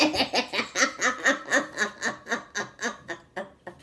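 A woman laughing: a long run of quick, even laugh pulses, about five a second, that trails off and stops shortly before the end.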